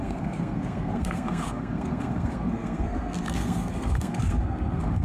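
Scissors cutting through paper in several short snips, over a steady low rumble.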